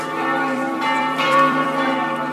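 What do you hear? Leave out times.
Several church bells pealing together, their strikes overlapping and ringing on in a continuous peal of different pitches.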